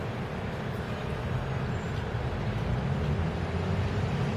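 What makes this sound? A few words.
bus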